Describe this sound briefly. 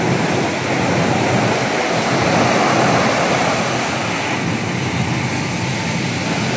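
Ocean surf breaking and washing up a sandy beach.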